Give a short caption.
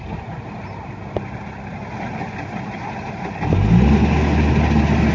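Kubota DC-70 combine harvester's diesel engine running low and quiet.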